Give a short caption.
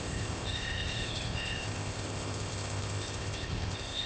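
Outdoor nature ambience.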